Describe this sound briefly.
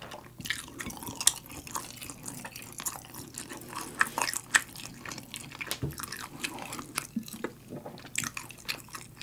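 Close-up wet, sticky eating sounds: fingers pulling apart galbi-sauce-glazed roast chicken leg meat, and chewing, with a steady run of small smacking clicks.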